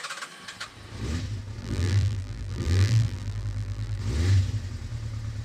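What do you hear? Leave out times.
Suzuki GS250FW's freshly restored 250 cc inline-four running on its first start after the rebuild, revved in short sharp blips of the throttle.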